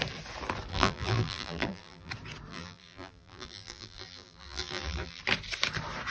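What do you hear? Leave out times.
Thin paper planner pages being flipped and rustled by hand, with irregular soft rustles and small clicks of paper and cover handling.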